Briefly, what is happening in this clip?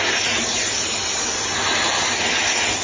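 Vacuum cleaner running, its narrow nozzle sucking air with a steady hiss that swells and dips in loudness as the nozzle moves.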